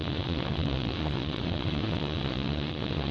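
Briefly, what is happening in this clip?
Motorcycle engine running at a steady cruising speed, with heavy wind noise on the microphone.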